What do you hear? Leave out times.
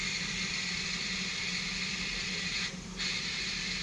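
Steam locomotive standing with a steady low hum, letting off two short sharp hisses of steam.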